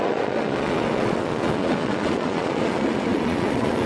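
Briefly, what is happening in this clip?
Freight train of double-deck car-carrier wagons rolling past on the rails and running on steadily as it moves away.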